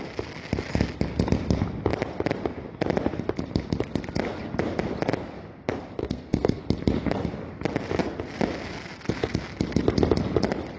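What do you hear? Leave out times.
Fireworks going off almost without a break.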